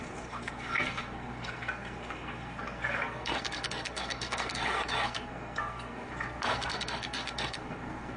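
Milk poured from a plastic jug into a glass blender jar, splashing in two spells, one in the middle and a shorter one near the end. A light knock about half a second in.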